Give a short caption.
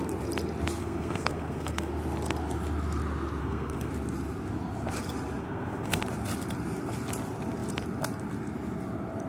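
Footsteps crunching and rustling over the ground, with scattered light clicks, over a faint steady hum.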